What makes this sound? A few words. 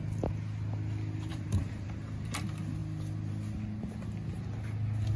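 scrub brush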